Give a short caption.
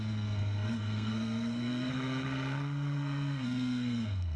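A 2006 Yamaha YZ250F's 250 cc four-stroke single-cylinder engine running under way, its note climbing and falling again and again with the throttle.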